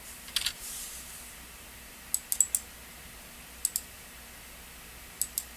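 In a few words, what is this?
computer mouse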